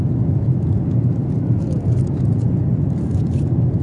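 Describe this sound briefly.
Steady low rush of airliner cabin noise, the engines and airflow heard inside the passenger cabin, with a few faint clicks of small handling noises over it.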